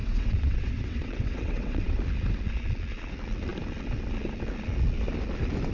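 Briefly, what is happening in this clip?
Mountain bike riding on a dirt trail: wind rushing over the camera microphone and tyres rolling over the ground, with a few sharp knocks and rattles as the bike goes over bumps.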